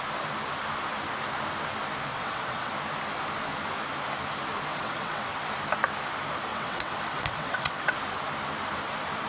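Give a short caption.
Steady rush of a shallow river.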